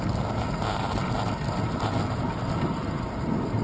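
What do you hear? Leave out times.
Steady low rumble of wind and road vibration on a handlebar-mounted GoPro Hero 2 as a bicycle rides along a paved street, with gusty rises and falls.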